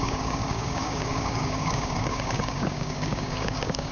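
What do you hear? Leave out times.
An engine running and revving, its pitch rising and falling several times.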